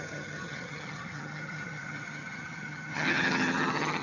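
Diesel dually pickup engine idling steadily through its new exhaust. About three seconds in it is revved hard, much louder, as it blows black smoke.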